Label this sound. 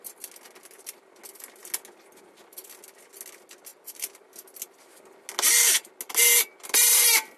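electric screwdriver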